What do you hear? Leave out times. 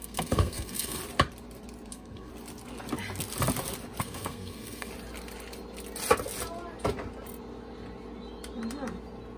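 Cardboard box and plastic packaging rustling and crinkling as a new hand blender is unpacked, with scattered irregular clicks and knocks of its parts being handled.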